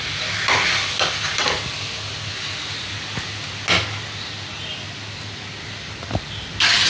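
A metal spoon scraping and knocking against a steel kadhai and plate as thick besan paste is scooped out: a few scattered clinks, the loudest about halfway through. A steady rushing noise starts near the end.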